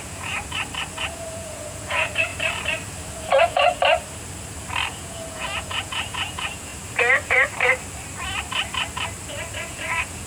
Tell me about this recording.
Frogs chirping, Small ecological pool, Zoom H2n MS+XY